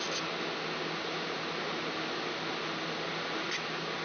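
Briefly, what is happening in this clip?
A handful of short, faint scrapes of a needle file drawn along the edge of a piston ring to deburr it, over a steady machine hum.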